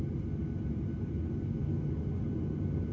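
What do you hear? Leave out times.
Boeing 737-800's CFM56-7B turbofan engines at taxi power, heard inside the cabin over the wing as a steady low hum.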